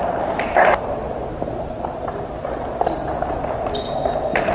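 Table tennis rally in a large hall: sharp clicks of the celluloid ball off paddles and table, loudest about half a second in and in a quick cluster near the end. Two short high squeaks come a little past the middle, over the steady murmur of the hall.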